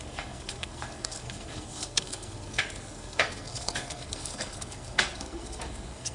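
Albino rodents feeding and scrabbling among dry paper scraps on a cage floor. Irregular small clicks, scratches and rustles come from gnawing and paws, with a handful of sharper ticks. A steady low hum runs underneath.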